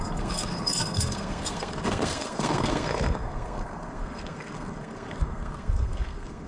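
Light metallic jingling, small metal pieces clinking together for about a second near the start, over a low steady rumble.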